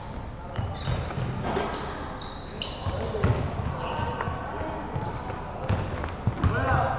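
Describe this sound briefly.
Basketball game on a hardwood gym floor: the ball bouncing in scattered knocks, short sneaker squeaks, and players' voices calling out in the hall.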